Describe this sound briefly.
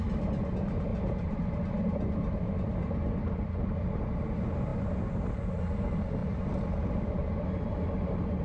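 Steady wind rush on a bike-mounted camera's microphone at racing speed, about 26–28 mph, mixed with tyre noise on the road surface.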